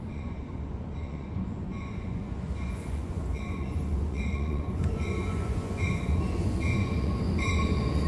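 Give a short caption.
Caltrain commuter train pulling into the station.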